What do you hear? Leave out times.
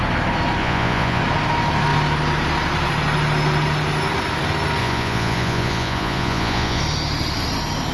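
Fire engine's diesel engine running, its revs rising and falling.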